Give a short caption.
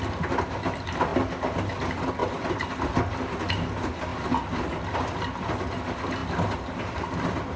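Arçelik 8120 PMG front-loading washing machine in its rinse cycle: the drum turning with wet laundry tumbling inside, a motor hum under many small irregular knocks.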